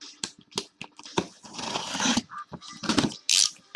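A cardboard case being opened by hand: a stretch of tearing, like tape or cardboard ripping, about midway, among scattered clicks and knocks of handling.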